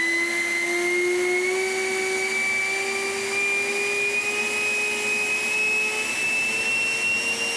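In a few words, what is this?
ducted fan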